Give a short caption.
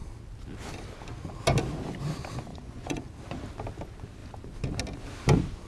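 Scattered knocks and rustles of a large catfish being handled in a plastic kayak.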